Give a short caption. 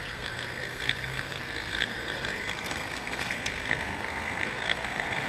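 Plastic K'nex gears and rods of a motor-driven kinetic sculpture turning, with a continuous clicking, rattling chatter of gear teeth.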